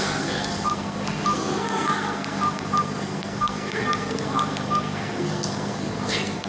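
Ioutdoor T2 rugged phone's keypad beeping: a string of about ten short, same-pitched beeps, one for each press of the navigation keys as the menu is scrolled, with faint clicks of the keys.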